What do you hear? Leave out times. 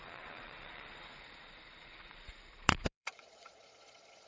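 Seawater rushing and fizzing over a camera held at the waterline as surf washes past.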